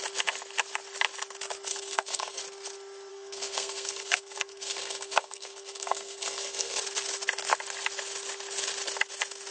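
Thin plastic bags rustling and crinkling as food packs are handled and bagged, with many sharp crackles. A steady hum runs underneath.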